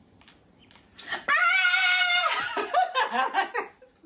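A woman's high-pitched excited squeal, held steady for about a second, breaking into laughter.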